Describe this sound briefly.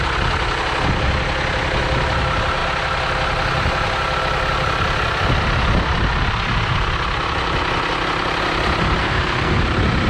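Diesel bus engine idling steadily.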